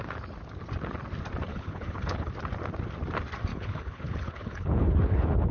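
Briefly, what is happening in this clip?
Wind buffeting the microphone aboard a sailing yacht beating upwind in a fresh breeze, with light irregular crackles.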